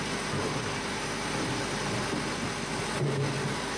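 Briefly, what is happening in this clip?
Ear lug automatic feeding spot welder at work on tin pail bodies.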